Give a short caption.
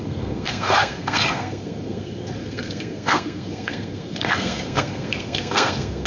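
A plastic spoon stirring and pressing wet ground almond paste through a stainless-steel mesh strainer, making short, irregular scrapes and clicks against the mesh as the almond milk is strained out.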